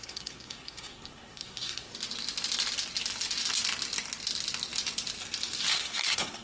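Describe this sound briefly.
Plastic piping bag of whipped cream being squeezed.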